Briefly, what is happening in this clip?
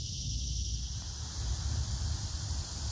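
Steady, high, even chirring of a chorus of insects in a summer garden, with a low rumble underneath.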